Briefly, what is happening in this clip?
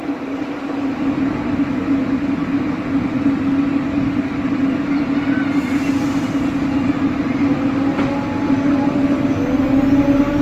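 Electric multiple unit at a station giving off a steady electrical hum.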